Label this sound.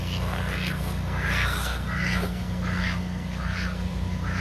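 duck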